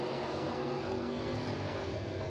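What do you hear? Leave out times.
A pack of limited late model dirt-track race cars running at speed around the oval, their engine notes rising and falling as they go around.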